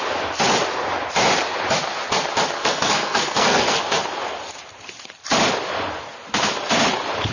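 Close small-arms gunfire: about a dozen sharp shots at irregular intervals, each with a long echoing tail. There is a lull of about a second midway before three more shots.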